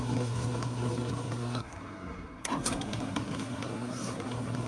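Drill press motor running steadily as its bit bores holes in PVC pipe held in a vise. The sound drops for under a second about two seconds in, then starts again with a few sharp clicks.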